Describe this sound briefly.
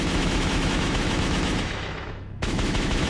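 Rapid automatic gunfire in two bursts.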